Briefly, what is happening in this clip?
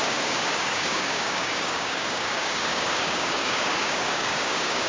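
Small waves breaking and washing up on a sandy shore: a steady, even rushing of surf.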